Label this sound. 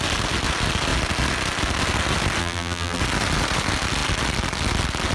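firecracker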